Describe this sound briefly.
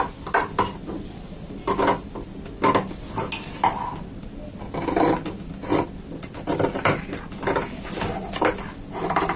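Tailoring scissors snipping through layered cotton fabric and canvas facing in a run of short, irregular cuts, trimming the seam allowance to half an inch along a stitched neckline.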